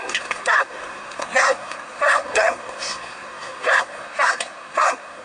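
Belgian Malinois search-and-rescue dog giving a barking alert at a hidden victim's spot in rubble: about nine short, loud barks, some coming in quick pairs.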